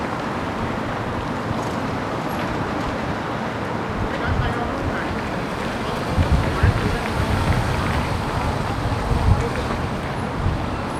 Soundscapes > Urban
Pioneer Square Seattle 2025-03-21 14.13.07
Recorded this with my Shure mic one spring day in 2025
Cars, City, Intersection, Karabegovic, Nurko, Public, Recoded, Seattle, Street, Traffic, Urban